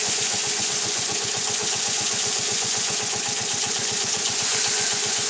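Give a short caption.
A motor-driven wire-loop drum paddy thresher running at a steady speed. Bundles of rice stalks are held against the spinning drum as the grain is stripped off, giving a constant mechanical whir with a dense, rapid rattle.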